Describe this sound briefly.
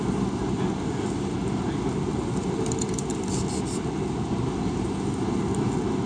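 Steady rumble of city street traffic, with a few short hisses of aerosol spray paint and light metallic clicks from the spray cans being handled.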